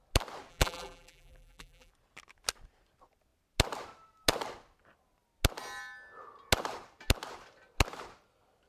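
Rapid pistol shots from a Glock on an IPSC stage, about ten in all, in quick pairs and singles with short pauses between. About five and a half seconds in, one shot is followed by the metallic ring of a struck steel target.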